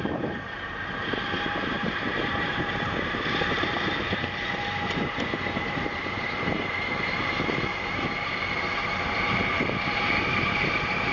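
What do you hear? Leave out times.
Container ship's engine and machinery running as the hull passes close by: a steady mechanical drone with several held tones, one of them rising slowly in pitch. It grows gradually louder.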